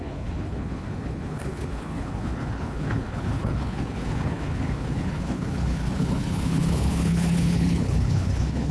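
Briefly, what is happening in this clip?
City street traffic: a steady rumble of road vehicles.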